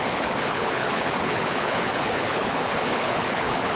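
Small creek cascading over mossy boulders in several little falls, a steady rush of water.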